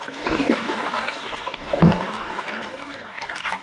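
Kayak paddles dipping and splashing in the water, with a sharp knock about two seconds in.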